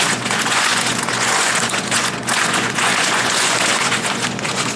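Clear plastic packaging crinkling loudly and continuously as hands work the bag open and pull out a bundle of small plastic bags of diamond-painting drills.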